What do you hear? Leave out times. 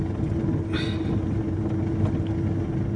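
Car driving slowly on a rough dirt road, heard from inside the cabin: a steady low rumble of engine and tyres with a steady hum.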